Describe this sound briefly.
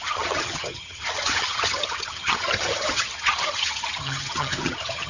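Water splashing and trickling as someone works in shallow water.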